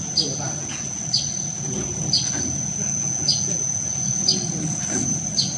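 Automatic baozi (stuffed steamed bun) forming machine running: a low motor hum under a steady high-pitched whine, with a short high chirp repeating about once a second.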